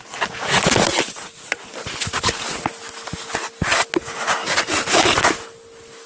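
Handling noise from the phone camera being picked up and moved about: rubbing, scraping and sharp knocks on the body of the phone. It is loudest near the start and again about five seconds in, then stops, leaving a faint steady hum.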